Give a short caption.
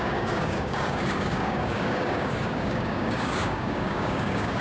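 Double-stack container train's loaded well cars rolling past: a steady rumble of steel wheels on rail, with a few brief knocks scattered through it.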